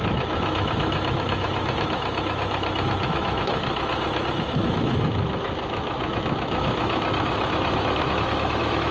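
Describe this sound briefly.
Belarus tractor's diesel engine running steadily under load as it drags a levelling blade through a flooded field, with water and mud churning around the tyres and blade.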